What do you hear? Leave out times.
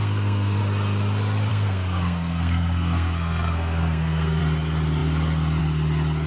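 Off-road jeep's engine pulling steadily as it climbs a muddy slope.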